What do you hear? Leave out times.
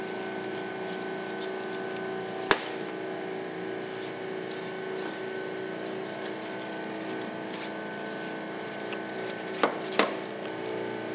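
Knife cutting and scraping through shark flesh on a stainless steel table.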